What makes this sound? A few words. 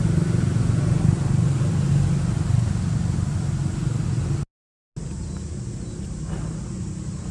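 vehicle engine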